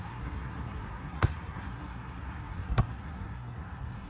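A volleyball smacked twice by a player's hands or arms, about a second and a half apart, as in a rally, over a steady low background rumble.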